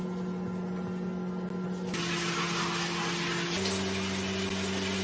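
Handheld shower running over a dog in a bathtub: a steady hiss of spraying water over a constant low hum.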